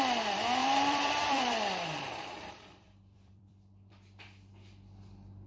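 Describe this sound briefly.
Countertop blender motor whirring as it purées tomato, onion, garlic and fresh coriander.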